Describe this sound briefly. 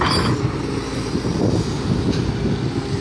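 Hitachi EX200 excavator's diesel engine running steadily outdoors.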